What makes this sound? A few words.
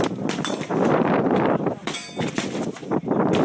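rifle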